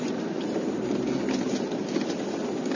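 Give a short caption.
Cabin noise of an off-road SUV driving slowly over a rough grass track: a steady low running noise with scattered light clicks and knocks.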